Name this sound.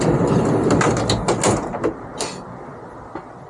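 drawer slide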